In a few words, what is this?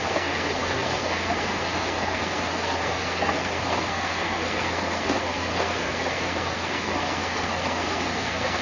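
ambient noise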